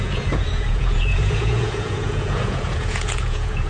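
Dump truck's diesel engine running steadily, a low hum with no change in pace.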